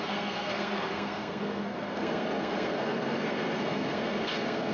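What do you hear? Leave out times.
Steel pieces and locking clamps clinking and clanking on a steel welding table, a dozen or so sharp knocks over a steady shop hum.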